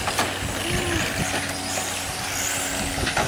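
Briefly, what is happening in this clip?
Electric 1/10-scale on-road RC touring cars racing: a high-pitched electric motor whine that glides up and down with throttle, over a steady hiss of tyres on asphalt, with scattered sharp clicks.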